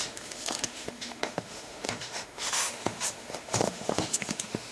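Tape being cut and pulled off the sides of a small cardboard phone box, along with camera handling: scattered clicks and knocks and short tearing rasps, the longest rasp about halfway through.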